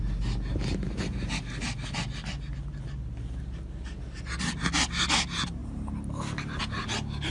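Small fluffy dog panting in quick, short breaths, strongest a little past halfway.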